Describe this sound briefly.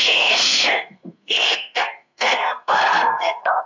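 A woman speaking into a microphone in short phrases with brief pauses, in a language other than English.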